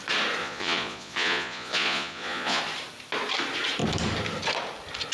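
Footsteps walking at about two steps a second, each a sharp tap with a short scuff after it. A duller, deeper thump comes a little past halfway.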